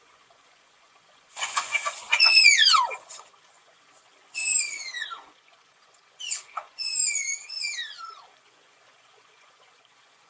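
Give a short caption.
Tapir calling: a series of shrill whistles that each slide steeply down in pitch, coming singly and in quick overlapping clusters with short silent gaps between.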